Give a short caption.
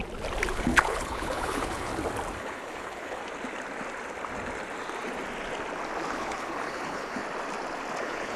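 Steady rush of a clear river flowing over rocks and riffles.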